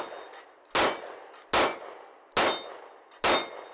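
Sig Sauer P365-series micro-compact pistol fired five times at a steady pace, a little under a second apart. Each shot is followed by a ringing tail, in keeping with hits on steel targets.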